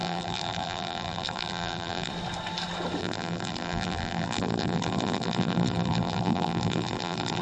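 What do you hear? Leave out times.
Underwater ambience picked up by a submerged camera: scattered sharp clicks and crackles over a steady low hum.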